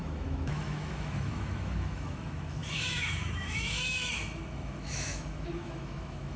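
Orange-and-white domestic cat giving one long meow about two and a half seconds in, its pitch dipping and then rising and falling, over a steady low background rumble.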